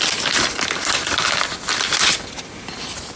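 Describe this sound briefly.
Trading cards being handled and slid against one another in the hands, a crisp, crinkly rustling.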